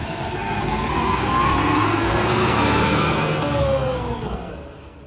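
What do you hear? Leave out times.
Mack LR side-loader garbage truck pulling away and driving past close by: its engine revs up in pitch, is loudest as the truck passes.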